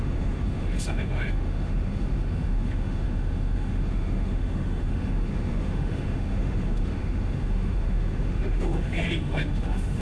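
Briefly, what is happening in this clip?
Land Rover Discovery 2 cruising on the open road, heard from inside the cabin: a steady low rumble of engine and tyre noise.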